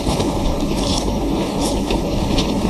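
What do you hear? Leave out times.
Chef's knife slicing the fat cap off a whole beef sirloin: irregular short, crisp strokes as the blade cuts through fat and sinew, over a steady low background hum.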